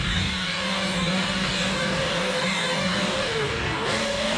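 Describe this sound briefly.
Eachine Wizard X220s racing quadcopter's brushless motors and propellers whining in flight, the pitch rising and falling with the throttle.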